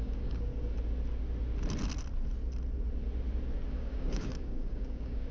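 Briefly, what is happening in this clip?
Irisbus Cityclass city bus with its Cursor CNG engine running steadily on the move, heard from the driver's seat: a constant low drone with a steady hum. Now and then a short sharp rattle or knock cuts through, several times over.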